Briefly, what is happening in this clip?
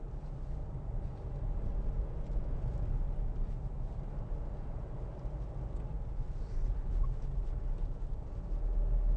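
Interior drive noise of a Mitsubishi L200 pickup on the move: a steady low rumble from its 2.5-litre four-cylinder turbodiesel and the tyres on a wet road.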